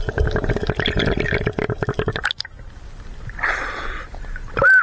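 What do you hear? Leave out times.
Choppy seawater sloshing and splashing against a camera held at the surface.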